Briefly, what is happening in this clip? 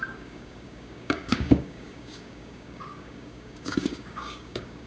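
Whey protein powder being scooped from its plastic tub into a plastic shaker cup: scattered light knocks and taps of plastic on plastic.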